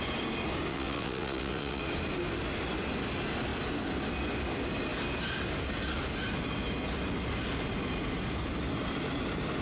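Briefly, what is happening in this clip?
Freight train of autorack cars rolling steadily past at close range: a continuous, even noise of steel wheels running on the rails.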